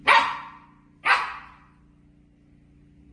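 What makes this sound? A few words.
dog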